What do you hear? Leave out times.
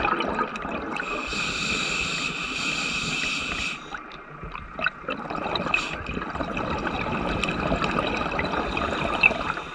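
Scuba diver breathing underwater, picked up by the camera.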